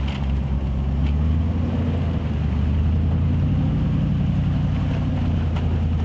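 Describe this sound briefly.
Off-road 4x4 engine running under load, its revs rising and falling, with a number of sharp knocks and cracks along the way.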